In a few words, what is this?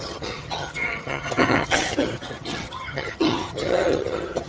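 cough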